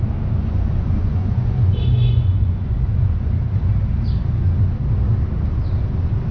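City street traffic: a steady low rumble of vehicle engines, with a brief high-pitched squeal a little over one and a half seconds in.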